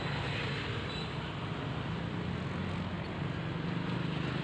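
A vehicle engine running steadily, a low pulsing hum over a noisy background, the hum growing louder near the end.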